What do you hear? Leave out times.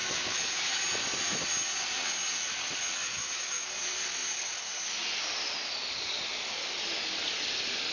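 Align T-REX 450SE v2 electric RC helicopter hovering: a steady high whine from its motor and gears, with rotor blade noise.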